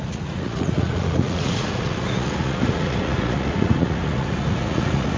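Auto-rickshaw engine running steadily from inside the moving cab, with road noise and wind buffeting the microphone.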